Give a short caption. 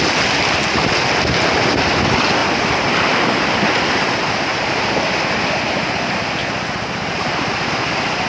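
Large ocean waves breaking and washing on the shore, a steady rumbling surf, with wind buffeting the microphone.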